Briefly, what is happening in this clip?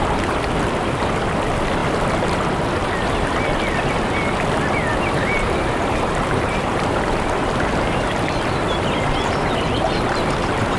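Water of a mountain stream and waterfall rushing steadily, with small splashes now and then. Faint short bird chirps come through the rush of water here and there.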